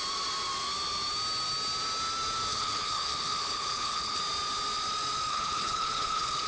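Motors and propellers of a CineLog35 FPV cinewhoop drone whining at a steady high pitch under sustained throttle during a climb. Near the end the pitch drops sharply as the throttle comes off.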